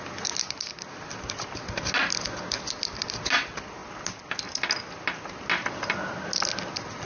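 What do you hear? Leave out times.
Irregular sharp clicks and small scrapes of a precision screwdriver working the screw terminals of a small plug-in Phoenix terminal block, tightening the wire leads down, with fingers handling the connector and wires.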